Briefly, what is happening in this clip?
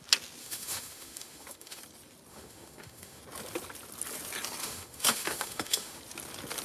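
Rummaging through trash in a dumpster: plastic garbage bags rustling and small objects clicking and knocking together, with a few sharp clicks.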